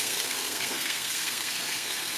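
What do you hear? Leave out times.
Chicken stock and honey mustard sauce bubbling at a boil in a frying pan while being whisked with a silicone whisk: a steady hiss.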